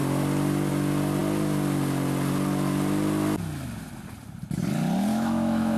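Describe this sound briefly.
ATV engines revving hard as stuck quads churn through deep mud, the throttle opened and released over and over so the pitch rises and falls again and again.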